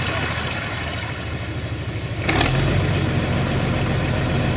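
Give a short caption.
SAME Laser 110 tractor's diesel engine running steadily under load as it skids a bundle of logs on its forestry winch.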